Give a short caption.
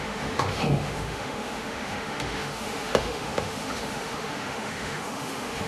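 Lamb rib pieces in chili bean paste sauce sizzling in a wok while a metal ladle stirs and scrapes them, knocking against the wok now and then.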